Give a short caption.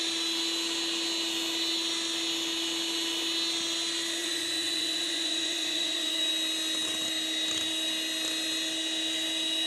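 Electric hand mixer beating eggs in a metal bowl.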